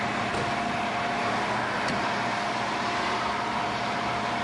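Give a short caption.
Emergency vehicles idling.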